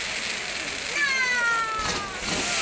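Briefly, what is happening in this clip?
Ground fountain fireworks spraying sparks with a steady, loud hiss.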